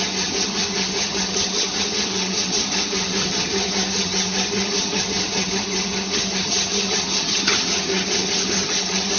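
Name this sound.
background hum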